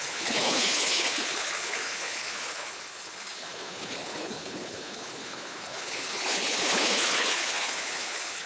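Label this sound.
ocean waves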